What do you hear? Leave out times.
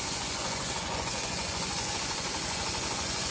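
Homemade bandsaw sawmill running steadily, its blade sawing through a teak log with a constant hissing rasp.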